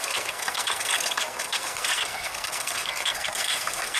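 A worn, beat-up Golden LiteRider power wheelchair rattling and clicking as it drives over a rough dirt trail, with many irregular knocks several times a second.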